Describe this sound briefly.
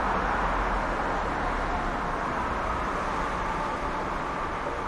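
Busy city street traffic.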